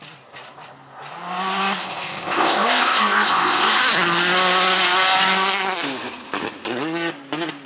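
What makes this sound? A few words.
rally car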